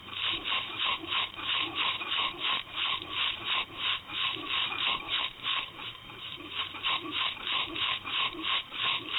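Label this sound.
underwater ticking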